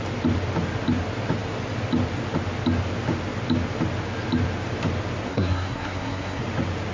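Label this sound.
3D printer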